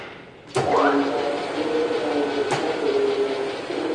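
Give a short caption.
Whacheon WL460 centre lathe running, its headstock gearing giving a steady whine.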